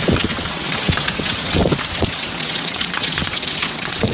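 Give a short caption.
Small hailstones and heavy rain pelting the surfaces, a steady dense hiss made of countless tiny clicks.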